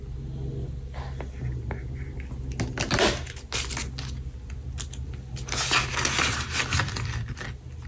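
Paper banknotes and plastic cash envelopes rustling and crinkling as they are handled, with one sharp click about three seconds in.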